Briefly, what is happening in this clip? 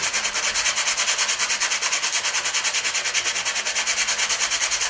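Sandpaper rubbed by hand along the edge of a model ship hull part, in fast, even strokes.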